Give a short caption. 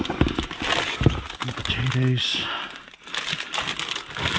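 Plastic bags and food packaging crinkling and rustling as they are handled, in irregular bursts throughout.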